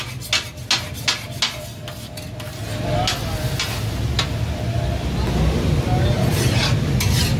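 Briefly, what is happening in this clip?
Metal blade striking a flat iron griddle (tawa) as it chops kidneys and hearts for taka tak.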